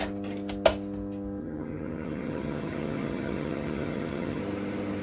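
Microwave oven transformer humming steadily under a heavy short-circuit load, a mains hum with several overtones, as its cable secondary carries hundreds of amps and the terminal joint glows red. A sharp click sounds about a second in, and from about two seconds an airy hiss joins in, a fan blowing the fumes of melting insulation away.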